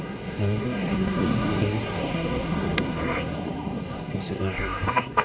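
A vehicle horn gives two short toots near the end, over the low, steady rumble of a running vehicle engine.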